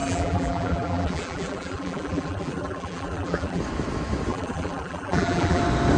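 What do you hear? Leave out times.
Heavy construction machinery running steadily: an engine drone with a constant whining tone.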